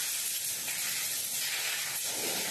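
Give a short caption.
Loud, steady hiss of compressed air from a pneumatic ratchet and its air hose, used to run in the freshly refitted oil drain plug.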